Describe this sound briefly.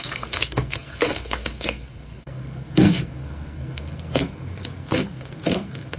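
Hands stretching, pulling and pressing slime, giving a steady run of small sticky crackles and pops as it tears and squishes.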